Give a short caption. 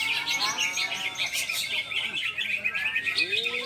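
Many caged green leafbirds (cucak ijo) singing at once in competition: a dense, unbroken chorus of rapid chirps, trills and sweeping whistles.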